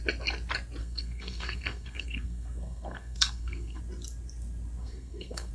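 Close-miked chewing of food: a steady run of small, irregular mouth clicks and smacks, with one sharper click about three seconds in.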